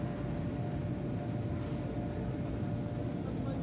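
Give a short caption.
Steady loud rumble of the electric blowers that keep the inflatable bounce houses and slide inflated.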